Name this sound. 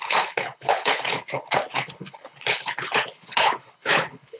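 card packs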